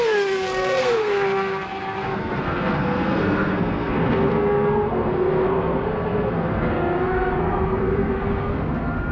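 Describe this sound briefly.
World Superbike racing motorcycles passing close at full speed, each engine note dropping steeply in pitch as it goes by.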